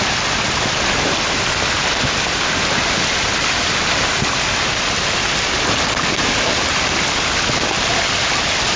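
Steady rush of a mountain stream pouring over rock into a small dam pool, with two sharp clicks a little over five and a half seconds in.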